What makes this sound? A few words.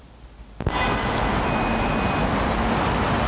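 quadcopter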